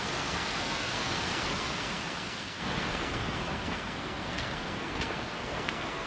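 Steady rush of flowing and falling water, with a few faint footstep ticks in the second half.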